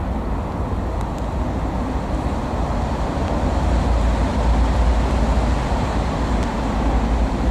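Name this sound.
ambient noise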